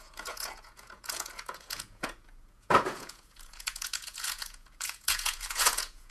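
Foil trading-card pack being torn open and crinkled, with the cardboard box handled alongside: a string of irregular rustles and rips, the loudest and sharpest a little under three seconds in.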